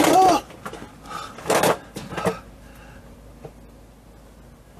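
A sharp knock about two seconds in and a smaller one just after, from handling parts and tools while refitting a Land Rover Discovery's rear coil spring, then quiet fiddling. A voice trails off at the very start.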